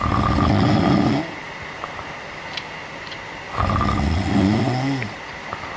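A sleeping cat snoring: two long snores about three and a half seconds apart.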